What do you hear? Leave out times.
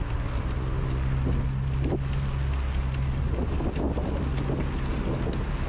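Wind rushing over the microphone during a bicycle ride, with a motor vehicle's engine humming steadily close by.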